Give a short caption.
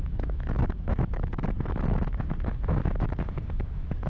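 Airflow buffeting the microphone of a 360 camera on a paraglider in flight: a steady low wind noise broken by frequent short, irregular crackles.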